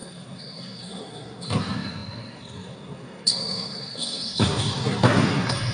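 Basketball bouncing and sneakers squeaking on a hardwood gym floor during play, echoing in the hall, with short high squeaks and sharp knocks; the noise grows louder and busier from about three and a half seconds in.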